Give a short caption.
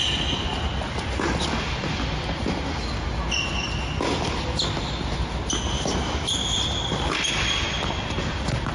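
Tennis rally on an indoor hard court.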